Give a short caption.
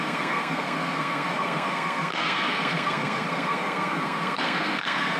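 Inline skates rolling on a hard surface, a steady rolling hiss, with four sharp clacks.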